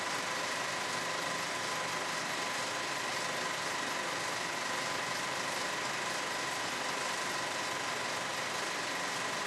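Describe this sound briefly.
Steady hiss with a faint, even, high-pitched whine, unchanging throughout.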